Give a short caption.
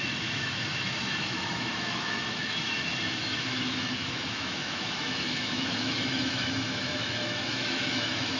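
DB Intercity passenger coaches rolling past on steel wheels.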